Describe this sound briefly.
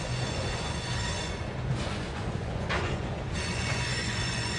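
Hopper cars of a slow freight coal train rolling past with a steady low rumble. Their wheel flanges squeal in several high, shifting tones, and there are a few sharp knocks.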